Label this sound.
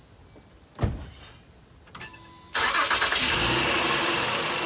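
car engine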